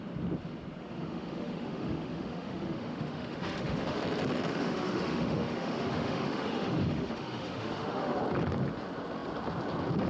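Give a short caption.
Cloth strip brushes and water spray of an automatic tunnel car wash beating on the car, heard from inside the cabin as a dense, steady rushing and drumming.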